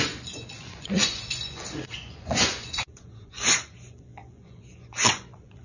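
Doberman sneezing five times in a row, short sharp sneezes about a second apart.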